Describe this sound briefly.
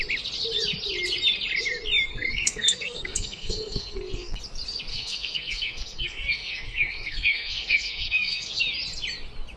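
A dense chorus of songbirds singing, with many overlapping high chirps and trills.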